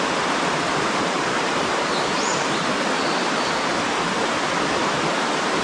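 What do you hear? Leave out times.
Mountain stream rushing: a steady noise of flowing water.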